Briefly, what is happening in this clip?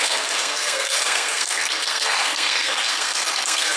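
Water sloshing and trickling in a plastic bucket as a hand moves about in it, with scattered small clicks.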